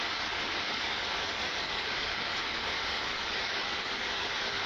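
Steady flight-deck noise of a Boeing 747-8 freighter taxiing after landing: an even, constant rush with no distinct events.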